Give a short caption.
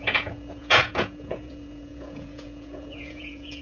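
Scattered metallic clanks and clicks of hand tools and parts on the truck's front suspension while a sway bar link is fitted.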